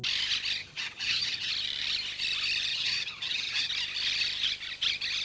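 A flock of monk parakeets (cotorras) squawking and chattering all at once, a dense mass of harsh, overlapping calls. The calls stop abruptly near the end.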